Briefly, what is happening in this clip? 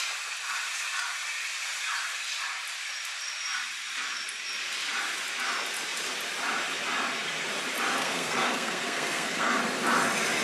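LNER A4 three-cylinder Pacific steam locomotive No. 60009 Union of South Africa passing close by, with a loud hiss of steam over a quick run of beats.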